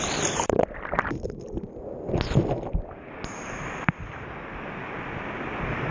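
Whitewater rushing and splashing over a kayak-mounted camera, with sharp splashes of water hitting the camera about half a second in and again around two and a half seconds in. The sound goes dull for a moment around one and a half seconds in.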